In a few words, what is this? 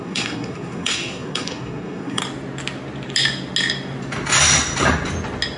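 bench vise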